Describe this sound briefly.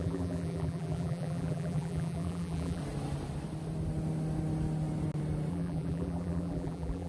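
Speedboat engine running at speed.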